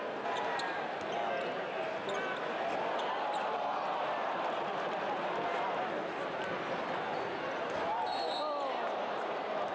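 Arena crowd chatter with a basketball bouncing on the hardwood court during live play. A short, high referee's whistle sounds near the end.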